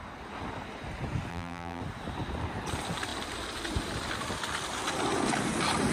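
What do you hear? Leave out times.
A car passing close on a wet road.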